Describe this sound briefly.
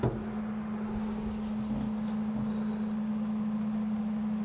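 Arc welding a steel mount plate onto a car's sheet-metal floor: the arc crackles and hisses steadily over a low hum.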